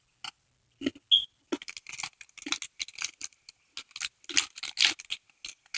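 Plastic snack wrapper inside a cardboard cookie box crinkling and rustling as a hand rummages in it, in a quick run of crackles starting about half a second in.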